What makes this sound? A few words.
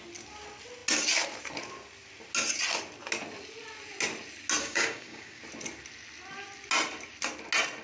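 spatula in wok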